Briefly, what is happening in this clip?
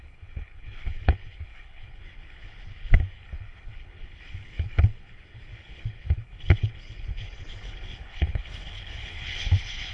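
Skis scraping and hissing over packed snow during a downhill run, with frequent sharp knocks and thumps.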